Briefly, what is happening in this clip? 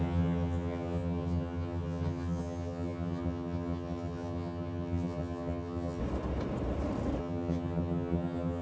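Camper van's engine and tyre noise heard from inside the cab while driving slowly on a narrow lane.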